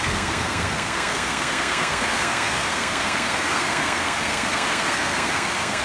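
Heavy rain pouring down on a paved road and trees, a steady, even hiss with no letup.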